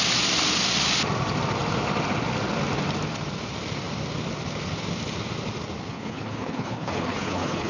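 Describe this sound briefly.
Outdoor fountain water splashing and falling in a steady rushing hiss, its brightness shifting abruptly a few times.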